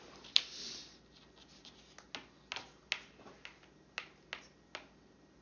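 Sharp taps and clicks of Monopoly pieces on the cardboard game board: one loud click about half a second in, then a string of lighter taps about every half second.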